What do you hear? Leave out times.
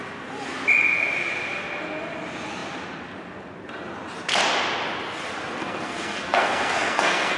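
Hockey game play in a large echoing rink: sharp knocks and thuds of sticks, puck and boards, each trailing off into the hall's echo.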